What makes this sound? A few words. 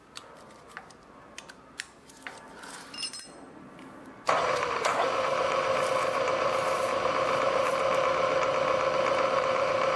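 milling machine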